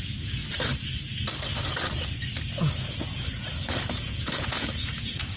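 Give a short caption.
Irregular sharp clicks and crackles at a wire grill over glowing charcoal as grilled frogs are handled and lifted off the grate, about eight in all. A faint high tone repeats in short dashes underneath.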